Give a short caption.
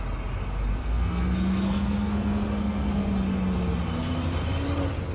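Box truck's engine pulling the truck away and accelerating, heard from inside the cab.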